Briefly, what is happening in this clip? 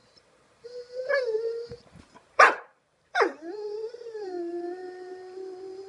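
A dog 'singing' out of mild annoyance.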